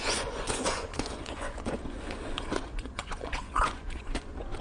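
Close-miked eating sounds: biting into and chewing a shell-coated dessert, with a run of irregular wet clicks and crackles.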